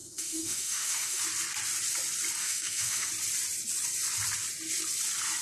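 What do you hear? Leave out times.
Chicken pieces being hand-mixed in a thick, wet yogurt-and-spice marinade by a hand in a thin plastic glove, in a plastic basin: continuous irregular squelching and rustling with soft slaps of meat against the marinade.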